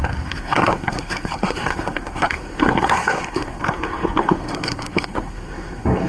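Handling noise from the camera being carried and set in place: a string of irregular clicks, knocks and rubbing, the sharpest about a second and three seconds in, thinning out over the last couple of seconds.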